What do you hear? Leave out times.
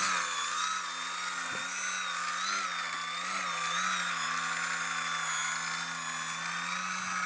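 Aerokinetix Yak 55M Pro radio-control aerobatic plane's motor and propeller running, the pitch wavering constantly as the throttle works through hovers and low passes over the water.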